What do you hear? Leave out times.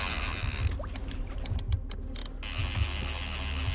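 Saracen fly reel's click-and-pawl check buzzing as the spool spins fast with a salmon just hooked on the fly.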